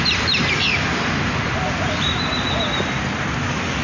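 Bird chirping: a quick run of about six short falling chirps in the first second, then a single held high whistle a little after two seconds in, over steady background noise.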